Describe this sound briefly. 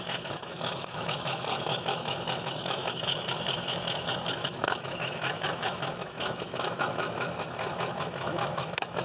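Scroll saw running steadily with a number 9 blade, cutting through 3/4-inch walnut, the blade stroking rapidly up and down through the wood.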